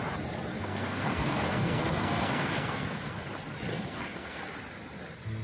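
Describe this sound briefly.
A sea wave breaking on the beach.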